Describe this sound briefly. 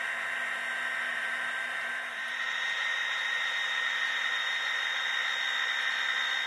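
HO-scale model freight train running on track, a steady mechanical whine of motors, gears and wheels.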